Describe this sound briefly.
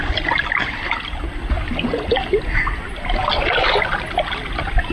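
Shallow muddy water splashing and sloshing irregularly as a person wades and digs with bare hands along the bank of a field channel.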